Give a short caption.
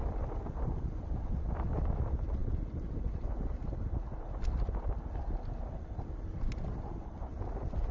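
Steady wind noise buffeting the microphone of a camera carried on a moving e-mountain bike, heaviest in the low end.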